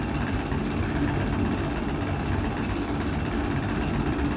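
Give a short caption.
Steady mechanical hum of a running motor, even throughout, over a constant hiss.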